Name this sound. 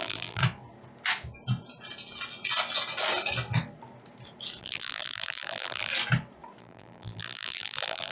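foil wrapper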